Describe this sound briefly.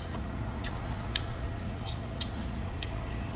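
Chewing noodles with the mouth close to the microphone, with scattered light clicks of chopsticks against small dishes, over a steady low hum.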